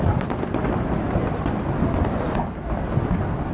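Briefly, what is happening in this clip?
Aerial fireworks shells bursting in quick, irregular succession.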